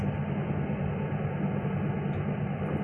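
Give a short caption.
A heavy machine's diesel engine running steadily: a low, even drone.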